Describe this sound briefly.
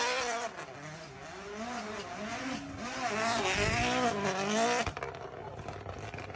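Drift cars' engines revving hard up and down over and over while they slide and spin donuts, with tyre squeal and skidding.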